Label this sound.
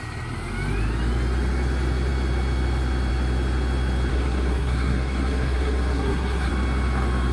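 motor grader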